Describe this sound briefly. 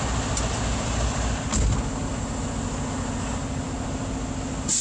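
Semi-truck diesel engine idling steadily, heard from inside the cab.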